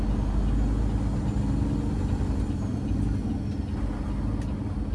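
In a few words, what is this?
truck engine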